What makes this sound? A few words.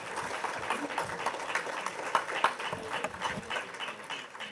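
audience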